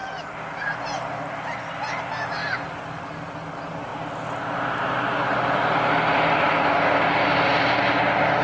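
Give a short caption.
Boeing B-17 Flying Fortress's four Wright Cyclone radial engines droning as it flies past.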